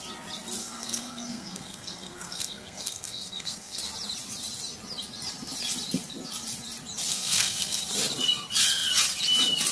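Fingers rubbing and swishing in a small glass bowl of warm salt water, with many small wet splashes and drips, busier near the end.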